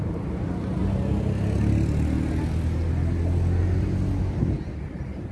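A steady low engine drone that grows louder, then falls away sharply near the end.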